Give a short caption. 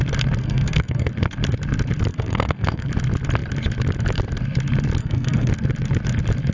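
Mountain bike ridden fast downhill on a dirt trail, heard through an action camera worn by the rider: a steady wind rumble on the microphone over tyre noise on dirt, with frequent clicks and rattles as the bike goes over bumps.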